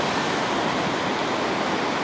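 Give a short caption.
Storm surf breaking: a steady, continuous wash of crashing waves.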